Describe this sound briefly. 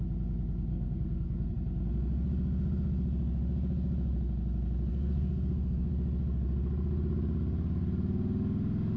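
Harley-Davidson V-twin engine running steadily at low revs, heard close up from the handlebar mirror.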